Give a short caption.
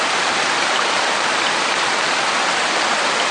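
Steady rain falling, an even hiss with faint drop ticks.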